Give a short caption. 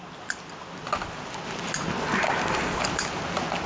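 Small scissors snipping dead roots off an orchid: about seven sharp clicks at irregular intervals, with a soft rustle of roots and potting bark in between.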